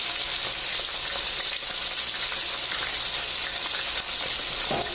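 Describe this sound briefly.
Chicken pieces frying in hot oil in a wok: a steady sizzle full of small crackles and pops of spattering oil.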